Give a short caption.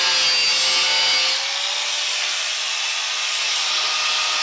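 Corded angle grinder cutting through the sheet-metal door and wheel-arch panel of a Land Rover Discovery 2. Its motor whine dips and rises as the disc bites.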